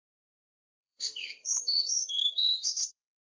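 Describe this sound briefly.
Male brown-chested jungle flycatcher singing.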